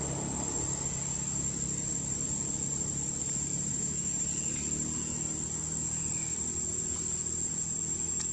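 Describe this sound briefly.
Insects keeping up a steady high-pitched drone.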